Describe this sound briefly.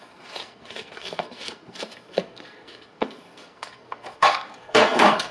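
Shredded cheddar brushed by hand off a paper plate into a plastic food processor bowl, with light rustling and small taps.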